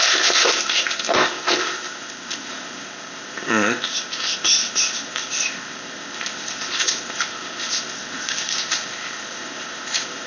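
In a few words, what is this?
packaging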